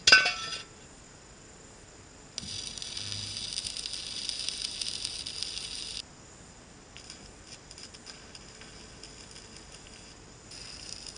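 A sharp metallic clank of steel box-section pieces being set together, then an arc welder's arc crackling in bursts: one run of about three and a half seconds, then two shorter, fainter runs, as steel tube is welded.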